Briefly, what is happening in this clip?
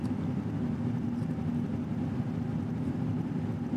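Steady mechanical drone of a motor running at an even pitch.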